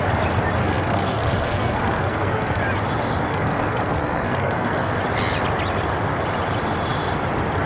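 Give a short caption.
Fishing reel drag buzzing in repeated spurts as a hooked fish pulls line off against a loose drag, over a steady rushing noise.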